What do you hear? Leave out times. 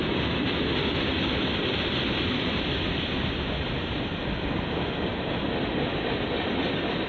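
Freight train cars (boxcars, tank cars and covered hoppers) rolling past.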